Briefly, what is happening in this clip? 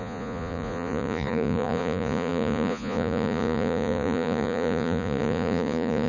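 A honeybee swarm buzzing steadily, a dense hum of many bees in flight while the colony is driven out of a hollow branch into a hive box.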